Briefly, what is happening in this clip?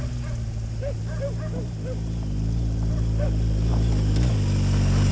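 BMW GS adventure motorcycle engine on dirt: a bike rides close past and its engine note falls away.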